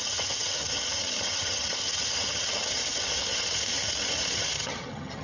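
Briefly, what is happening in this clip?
A welding machine hums.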